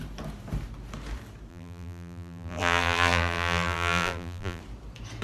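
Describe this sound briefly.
Rotary cutter rolling along the edge of an acrylic wave ruler, slicing through the quilt's layers of top, batting and backing on a cutting mat.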